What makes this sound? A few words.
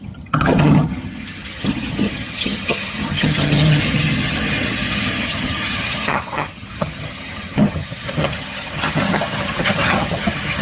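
water tap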